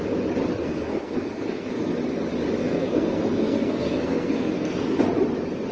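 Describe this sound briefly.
Workshop machinery running with a steady mechanical rumble.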